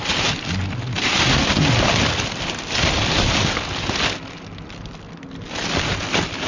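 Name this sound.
plastic bag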